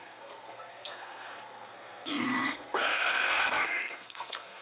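A man belches loudly twice, a little past two seconds in, the second belch longer. Near the end there are sharp clicks and knocks as the camera is picked up and moved.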